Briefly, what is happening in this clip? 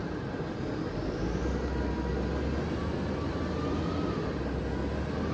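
Heavy crushing-plant machinery running: a steady, loud low rumble from the gyratory crusher and the dump trucks working at it.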